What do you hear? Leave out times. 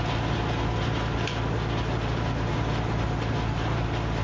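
Antique circular sawmill running: the large circular blade spins and cuts through a log on the carriage. A loud, steady noisy rush sits over a constant low hum from the drive.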